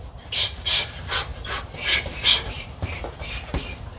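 A man's sharp hissing exhales, six in a quick even row at about two and a half a second, the breaths of a six-punch boxing combination, followed by weaker breaths and two faint knocks near the end.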